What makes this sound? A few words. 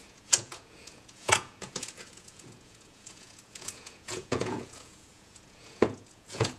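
slime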